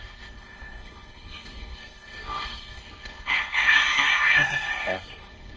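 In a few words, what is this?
rooster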